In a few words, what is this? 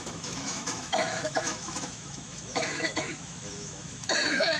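voice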